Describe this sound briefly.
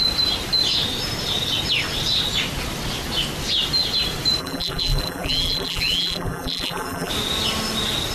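Honeybees buzzing as they forage on blossoms, under songbirds chirping throughout with short rising and falling calls and quick runs of high notes.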